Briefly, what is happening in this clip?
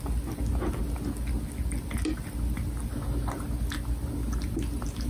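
A cat chewing and licking soft pieces of Korean melon (chamoe) from a saucer: faint, irregular wet mouth clicks.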